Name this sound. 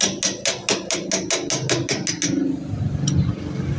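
socket wrench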